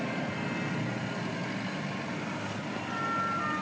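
Steady low rumble of an idling fire engine over general street noise. About three seconds in, a few steady high-pitched tones begin and hold.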